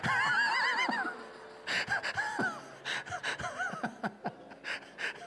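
Congregation laughing at a joke. It is loudest in the first second and trails off into scattered quieter chuckles.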